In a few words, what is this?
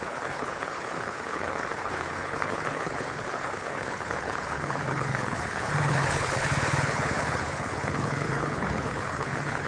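rain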